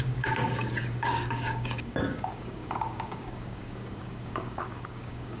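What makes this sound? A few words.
milk frother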